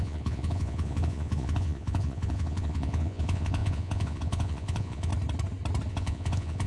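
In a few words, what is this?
motorcycle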